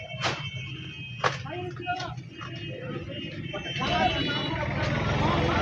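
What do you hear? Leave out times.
Men's voices in a crowd.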